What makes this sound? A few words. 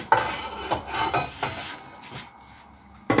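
cordless screwdriver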